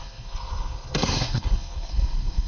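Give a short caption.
Aerial fireworks bursting in the sky.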